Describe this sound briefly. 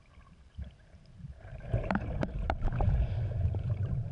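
Underwater sound picked up through a camera's waterproof housing: faint crackling and ticking.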